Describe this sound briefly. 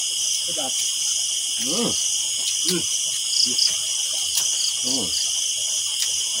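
Night insect chorus: crickets trilling steadily in a continuous high drone.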